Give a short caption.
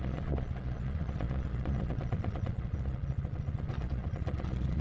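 Kawasaki Vulcan 900's V-twin engine running steadily as the motorcycle is ridden at low speed.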